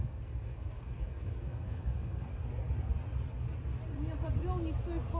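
Steady low rumble of background noise, with distant voices talking from about three and a half seconds in.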